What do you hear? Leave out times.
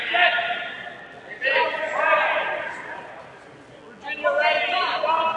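Dodgeball players shouting calls across a large, echoing gym, with rubber balls thudding on the hardwood floor and one loud ball smack late on.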